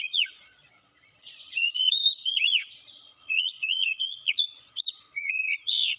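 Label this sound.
magpie-robin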